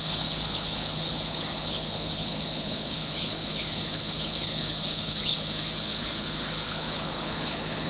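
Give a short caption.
Brood X 17-year periodical cicadas singing in a dense chorus.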